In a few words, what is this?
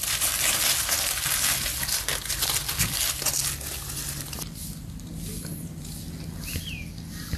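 dry leaves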